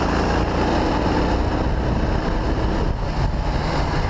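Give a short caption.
Go-kart engine running at speed through a lap, heard from the driver's seat, its pitch slowly rising and falling as the kart accelerates and slows for corners over a heavy low rumble.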